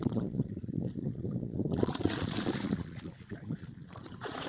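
Water splashing as a common carp on a stringer thrashes in the shallows, loudest in two bursts, about two seconds in and near the end, over wind buffeting the microphone.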